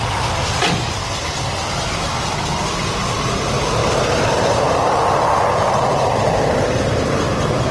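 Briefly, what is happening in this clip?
A large sedan's engine running steadily with a low rumble.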